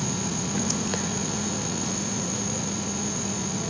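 Steady electrical hum and hiss of a recording setup, a low hum with a faint high-pitched whine above it, and a faint tick about a second in.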